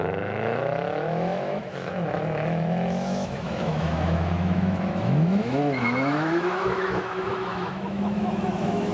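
Subaru Impreza's 2.2-litre EJ22 flat-four engine revving hard as the car accelerates away. About five and a half seconds in the revs climb, dip briefly and climb again.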